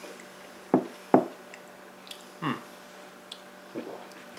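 A sharp thump near the start, then a few short, scattered mouth sounds: lip smacks and breaths from people who have just swallowed a shot of whiskey.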